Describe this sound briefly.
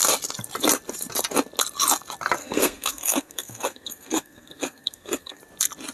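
Crisp papad being bitten and crunched close to the mouth, with softer chewing between bites.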